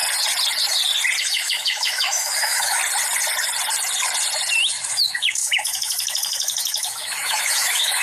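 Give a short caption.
Songbirds singing.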